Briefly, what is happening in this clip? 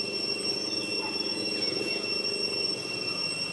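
Forest insects droning, a steady high-pitched ring that holds an even level throughout, with faint short chirps over it.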